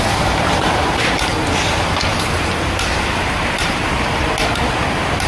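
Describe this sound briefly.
Irregular sharp clicks and knocks of a steel dish striking steel platters as rice pulao is scooped and served, about ten in all, over a steady background hum.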